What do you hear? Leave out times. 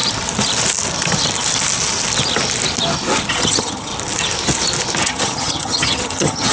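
Knife cutting through a gladiolus corm on a plastic lid.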